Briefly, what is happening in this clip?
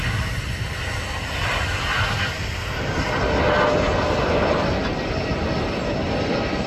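Boeing 787-9's Rolls-Royce Trent 1000 turbofans at takeoff thrust: a loud, steady jet roar as the airliner rotates and climbs away.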